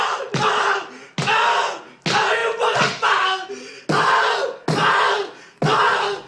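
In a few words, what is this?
man yelling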